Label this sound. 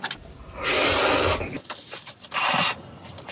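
noodle slurping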